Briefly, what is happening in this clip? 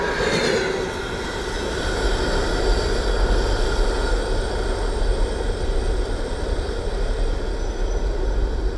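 EP1P electric locomotive hauling a passenger train past at speed, the coaches' wheels rushing and rattling on the rails with steady high ringing tones over the noise.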